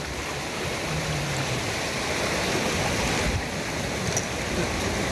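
Steady rush of sea surf, with wind buffeting the microphone.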